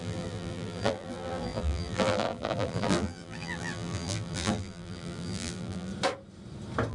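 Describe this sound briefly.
Forklift unloading pallets from the back of a cargo van: its motor runs steadily while the forks and load clank and knock against the van's metal floor.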